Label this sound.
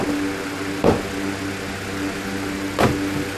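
knocks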